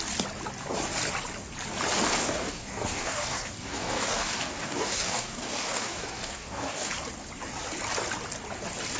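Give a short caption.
Someone wading through floodwater.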